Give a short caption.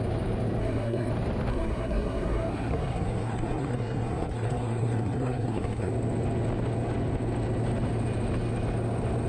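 Armoured military vehicle running on the move, heard from on top of the hull.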